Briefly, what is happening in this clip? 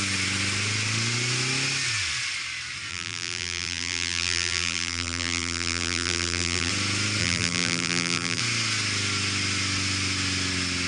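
An off-road 4x4's engine revving up and down under load.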